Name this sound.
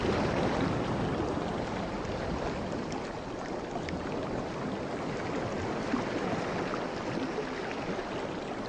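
ocean waves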